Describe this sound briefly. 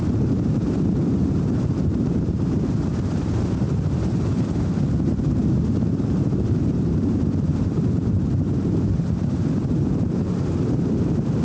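Robinson R22 helicopter in cruising flight, its rotor and four-cylinder Lycoming piston engine making a steady low drone as heard on board, with wind rush.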